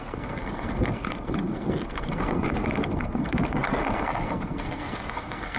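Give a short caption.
Mountain bike front tire rolling fast over loose gravel, rumbling with scattered stone clicks and rattles.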